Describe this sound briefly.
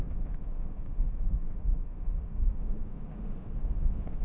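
Wind buffeting the microphone: a loud, gusty low rumble that rises and falls unevenly.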